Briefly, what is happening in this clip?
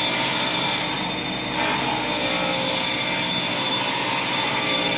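Cabinet table saw running and ripping a long panel fed across the blade.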